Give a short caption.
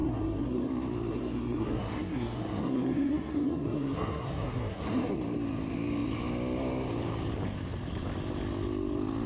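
KTM dirt bike engine at race pace, its revs climbing and dropping again and again as the rider accelerates and backs off over rough dirt track.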